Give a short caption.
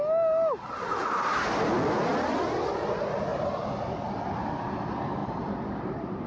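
Aermacchi MB-339 jets of an aerobatic formation passing low overhead.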